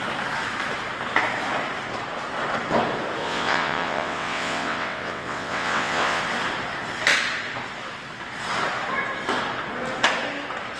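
Live ice hockey play: skates scraping and carving the ice under a steady rink din, with sharp cracks of sticks and puck about four times.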